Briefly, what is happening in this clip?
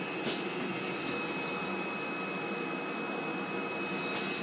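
Flatbed screen printing machine running: a steady whirring hum with a constant high whine, broken by sharp clicks several times as its pneumatic print head and squeegee carriage cycle.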